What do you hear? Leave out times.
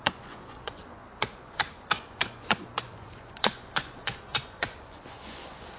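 A hand-held blade chopping at a thin dead sapling.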